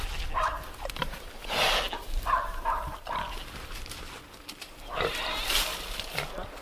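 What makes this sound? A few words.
pig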